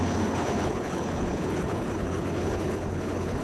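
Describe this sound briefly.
Fast crew boat's diesel engines and waterjets running at speed, a steady low drone with a hum of overtones, over the rush of the churning waterjet wake.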